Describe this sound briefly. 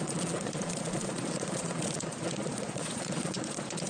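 Wood logs burning in a fireplace, crackling faintly.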